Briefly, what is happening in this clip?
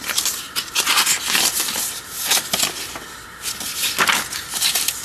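Paper pages of a handmade journal being turned by hand.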